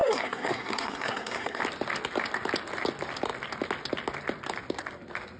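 Audience applauding, many hands clapping, dying away over about five seconds. A single short rising-and-falling whoop sounds right at the start.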